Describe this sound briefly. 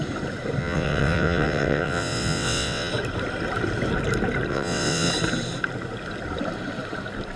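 Scuba diver's regulator breathing heard underwater.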